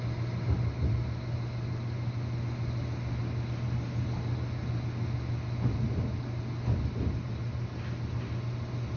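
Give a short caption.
Passenger train heard from inside the carriage: a steady low running hum with irregular knocks and thumps from the wheels on the track.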